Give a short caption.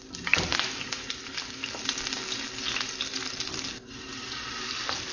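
Egg-soaked bread frying in a skillet of hot oil.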